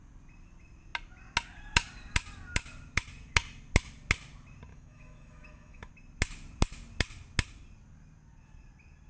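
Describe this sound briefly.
A wooden stake being knocked into the ground with sharp, quick blows, in runs of about a dozen strikes each.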